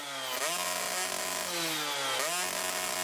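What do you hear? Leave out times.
Yamaha F1ZR's 110 cc two-stroke single-cylinder engine being blipped over and over through a chrome aftermarket muffler: each stab of throttle sends the revs up sharply and lets them fall back.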